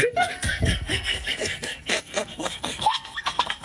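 A person laughing in a run of short, quick bursts, loudest in the first couple of seconds.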